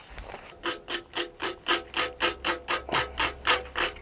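Sandpaper rubbed back and forth by hand over a sharp edge at the rear of a motorcycle frame, smoothing it down, in even rasping strokes about four a second that start about a second in.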